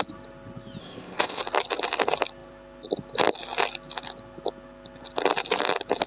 Nemeiksciai, Lithuania, VLF emission with whistlers
listening to atmospheric radio with VLF receiver. distant lightnings - tweakers with occasional whistlers
Utenos apskritis, Lietuva, 6 June 2020